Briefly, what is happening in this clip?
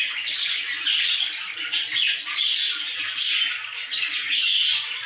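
Budgerigars chattering: a dense, continuous warble of short squawks, chirps and sharp clicks.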